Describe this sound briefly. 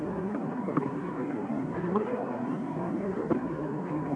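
Large tennis crowd applauding, a steady wash of clapping with a few sharper claps standing out.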